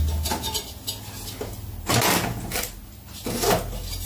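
Aluminium heat-sink panels of a power amplifier being moved by hand inside its metal chassis: scattered handling knocks and scrapes, with a louder knock about two seconds in and another a second later.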